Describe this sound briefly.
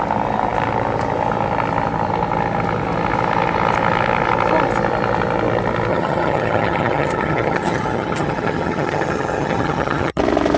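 Helicopter flying over the harbour, its rotor and engine drone steady.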